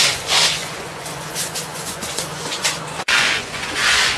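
Hands kneading and squeezing a tray of moist sea salt bound with egg white: gritty, crunchy squishing strokes, two strong ones at first, softer crackling in the middle, then broader swells again near the end.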